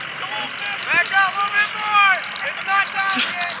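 Unintelligible voices calling out in short, high-pitched phrases, several a second through the middle, with a faint steady engine hum underneath.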